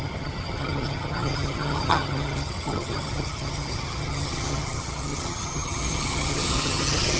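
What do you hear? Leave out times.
City transit buses driving past one after another, engine and tyre noise over a steady low rumble.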